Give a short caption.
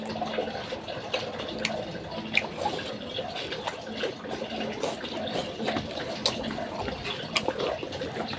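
Wet chewing and lip-smacking of a person eating rice and fish curry by hand, a steady run of small moist clicks and squelches.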